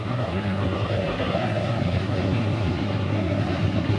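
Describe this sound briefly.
Sydney Trains double-deck electric train moving off.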